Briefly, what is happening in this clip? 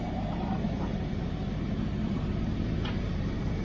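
Steady in-cabin engine and road noise of the LS-swapped 1968 Chevelle Nomad wagon rolling along slowly.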